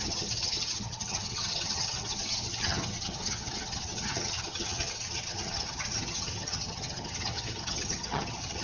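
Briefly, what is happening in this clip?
Self-loading concrete mixer's engine running steadily while wet concrete rushes and splatters out of the turning drum's discharge chute.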